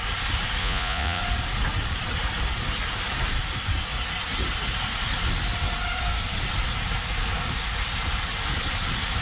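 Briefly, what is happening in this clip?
Steady wind rush and buffeting on a GoPro's microphone while riding a road bike at race speed, a loud low rumble with a hiss of air and road over it.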